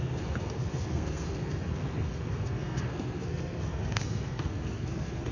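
Steady low rumble of outdoor background noise with a few scattered sharp knocks, the loudest about four seconds in.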